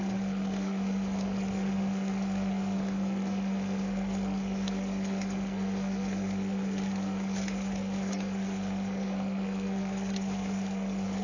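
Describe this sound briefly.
Zinc grinding machine running steadily as it grinds material to powder: a strong, even hum over a rough grinding hiss.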